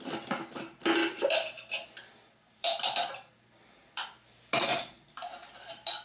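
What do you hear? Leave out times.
Handling noise: a series of irregular sharp clinks and knocks as objects are picked up and set down on a concrete floor.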